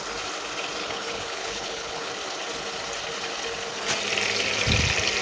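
Chicken pieces frying in hot oil in a pan, a steady soft sizzle. A light knock comes about four seconds in, after which the sizzling is louder.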